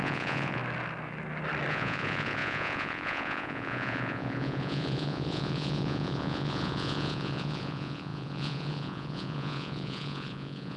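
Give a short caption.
Propeller aircraft engine running.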